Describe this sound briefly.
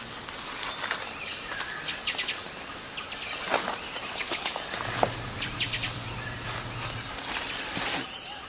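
Night chorus of Amazon rainforest insects and frogs: a steady high insect trill over a background hiss.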